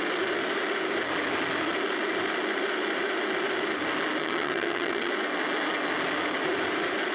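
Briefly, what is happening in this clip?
A 1:16 radio-controlled Tiger I tank model driving, its drive running steadily, heard close up from a camera mounted on the tank. It makes a constant mechanical hum with hiss over it, with no change in level.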